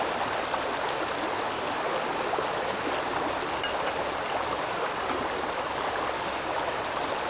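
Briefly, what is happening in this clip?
Shallow river running over a stony bed: a steady rush of flowing water, with a few faint brief sounds over it.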